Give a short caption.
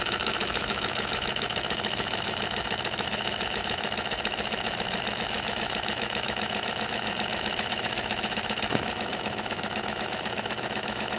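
Two Phoenix Solar 1 model Stirling hot-air engines running side by side on their spirit burners, making a fast, even mechanical ticking.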